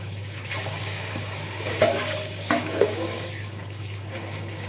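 Kitchen tap running onto a whole fish being rinsed in the sink, the water splashing off it as it is turned by hand. A few sharp knocks come about two to three seconds in.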